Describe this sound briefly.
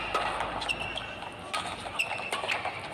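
Badminton doubles rally: rackets strike the shuttlecock in quick, sharp cracks, and players' shoes give short squeaks on the court mat.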